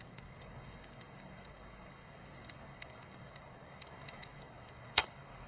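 Hair-cutting scissors snipping through wet hair: faint, crisp clicks scattered throughout, with one much louder sharp click about five seconds in.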